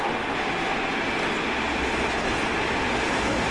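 Tobu 30000 series electric train running at speed, heard from inside the car: a steady, loud rumble of wheels on rail that swells about half a second in.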